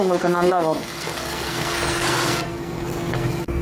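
Chopped tomatoes and dried red chillies sizzling in a nonstick kadai. About two and a half seconds in, the hissing sizzle suddenly turns dull and muffled as the pan is covered with a glass lid, followed by a couple of light clicks.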